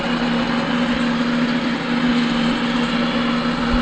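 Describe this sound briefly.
Air blower running steadily with a constant hum, forcing a draft through a coal-fired melting furnace, with a continuous rush of air and fire.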